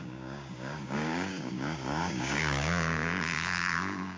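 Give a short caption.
Motocross dirt bike engine being ridden hard, revving up and dropping back over and over as the rider works the throttle and gears.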